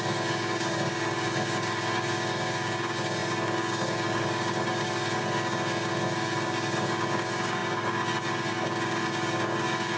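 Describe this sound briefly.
Digitally processed logo-intro audio run through a harmonic-adder effect: a loud, unchanging drone of many steady tones layered together, with no pauses.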